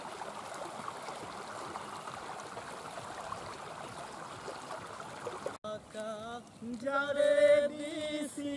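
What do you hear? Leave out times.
Shallow, fast-flowing muddy river water rushing and gurgling around a raft of banana tree trunks, as a steady rush.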